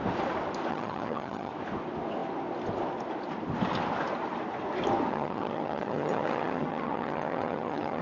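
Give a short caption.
Wind buffeting the microphone over choppy water around a boat, with a few brief sharp knocks.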